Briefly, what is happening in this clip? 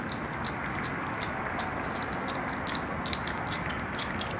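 An opossum chewing and smacking wetly on yogurt and soft fruit: many small, irregular clicks over a steady low hiss.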